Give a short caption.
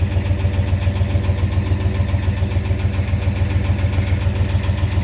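Ford 7.3L IDI V8 diesel idling steadily, heard at the tailpipe, with the engine knock the owner is chasing.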